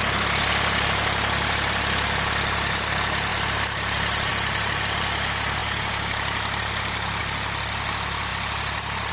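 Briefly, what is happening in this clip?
Massey Ferguson tractor engine running steadily under load while pulling a seed drill.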